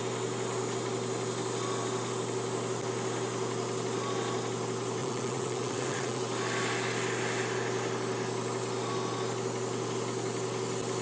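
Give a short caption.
Small airbrush compressor running with a steady hum, while a gravity-feed airbrush sprays white paint at about 25 psi with a hiss.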